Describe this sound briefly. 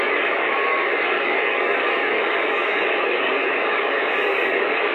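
Uniden Bearcat CB radio receiving on AM, its speaker giving a steady, loud hiss of static with no voice in it.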